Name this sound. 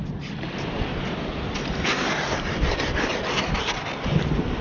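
wind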